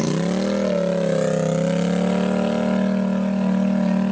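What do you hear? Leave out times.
Engine of a Polaris RZR-based rock buggy running with a fast pulsing beat.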